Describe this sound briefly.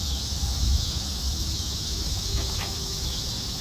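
Steady high-pitched chorus of insects.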